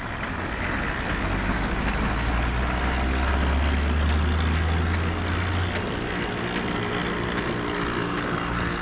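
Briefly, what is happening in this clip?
Steady mechanical whirring of a bicycle-driven cotton candy machine's spinning head, its tones wavering slightly, over street noise.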